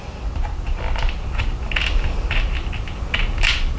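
Light, irregular clicks, taps and scrapes of a small metal nut and screw being fitted by hand into a clear acrylic nail polish holder's side support, with the sharpest click a little before the end.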